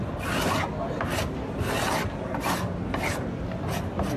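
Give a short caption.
Hand scrubbing on a wooden tongue-and-groove door, working off old paint softened by chemical stripper.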